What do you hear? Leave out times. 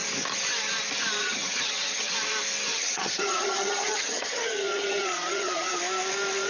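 Angle grinder fitted with a sanding disc sanding wooden chair parts, its motor whine wavering in pitch as the disc is pressed onto the wood.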